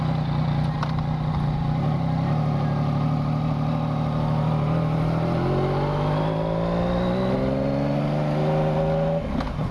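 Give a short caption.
Yamaha MT-09 three-cylinder engine through an aftermarket replica Akrapovic exhaust.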